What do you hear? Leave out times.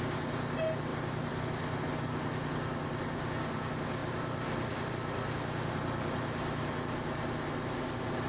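Fire engine's diesel engine idling steadily, a low even drone.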